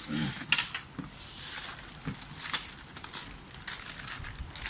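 Plastic zip bag crinkling and rustling as a coiled power cable is handled and pulled out of it among cardboard packing, with irregular crackles and sharp little clicks.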